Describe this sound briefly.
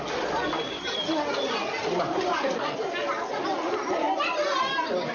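Several people talking at once: a steady babble of overlapping voices.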